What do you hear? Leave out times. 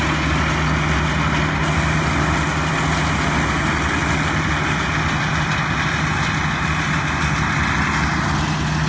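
Kaset Phattana rice combine harvester with a Hino 195 turbo diesel engine, running steadily while it harvests.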